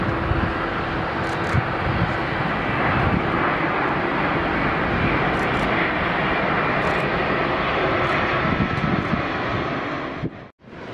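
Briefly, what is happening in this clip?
Boeing 787 Dreamliner airliner passing low on final approach with its landing gear down: a steady rushing jet noise from its twin turbofans and airframe.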